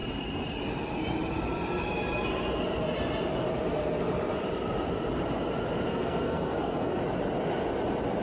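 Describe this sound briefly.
R160 subway train in the station, with a steady rumble and high wheel squeal.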